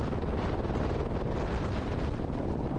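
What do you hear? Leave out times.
Eurocopter helicopter in flight: steady, loud rotor and turbine noise.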